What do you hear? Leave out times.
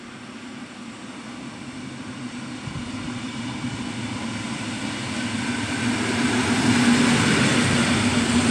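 Electric multiple unit running along the platform.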